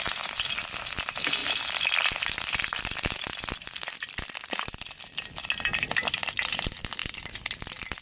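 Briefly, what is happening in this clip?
Oil heating in a frying pan over a wood fire, sizzling and crackling.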